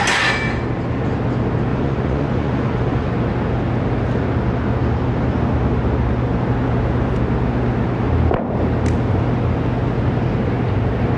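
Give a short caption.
A steady droning hum runs throughout, broken by a few sharp metallic clanks of a barbell and bumper plates being handled.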